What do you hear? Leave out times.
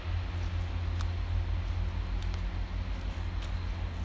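A steady low rumble runs throughout, with scattered light ticks and crackles of footsteps on a dry dirt trail.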